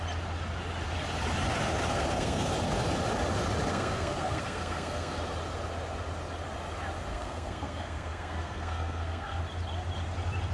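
Beach ambience: small waves washing on the shore under a steady low wind rumble, with a rush of noise that swells and fades about two to four seconds in.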